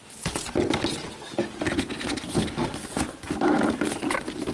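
Cardboard shoebox being opened and handled, its tissue paper rustling and crinkling in a run of irregular crackles and light knocks, louder nearly four seconds in.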